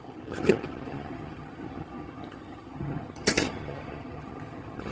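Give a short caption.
Corrugated cardboard shipping box being opened by hand: flaps pulled back and the contents gripped and shifted, with a few sharp clicks or knocks.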